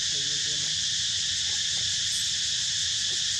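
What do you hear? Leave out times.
Steady, high-pitched drone of an insect chorus, unbroken and even in level.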